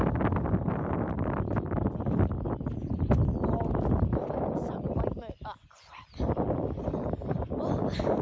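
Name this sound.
wind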